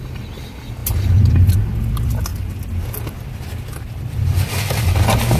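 Low engine rumble of another vehicle running close by, starting about a second in, heard from inside a parked car, with a few small clicks and rustles.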